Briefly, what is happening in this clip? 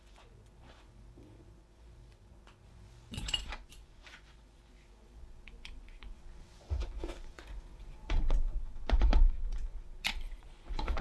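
Irregular clicks, clinks and knocks of small parts and hand tools being handled while an Arrma Kraton 4S V2 RC truck is reassembled on a workbench.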